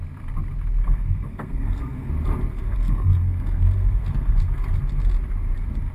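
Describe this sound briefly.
Suzuki four-wheel drive driving along a rutted sand track.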